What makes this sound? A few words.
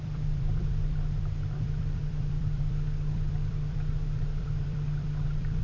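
boat motor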